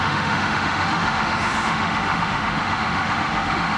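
Detroit Diesel 6-71 two-stroke inline-six diesel of a 1980 Crown Supercoach bus idling steadily as it warms up, its tick-over levelling off.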